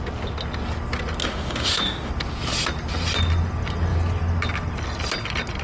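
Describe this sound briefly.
Aluminium tripod being handled and set up: a run of sharp, irregular clicks and knocks from its leg locks and head.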